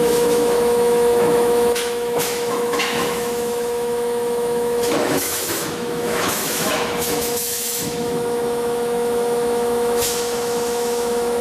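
Schäfer & Flottmann case-packing machine running with a steady hum, broken every second or few by short hisses of pneumatic air and clatters as the cardboard cases are handled and folded.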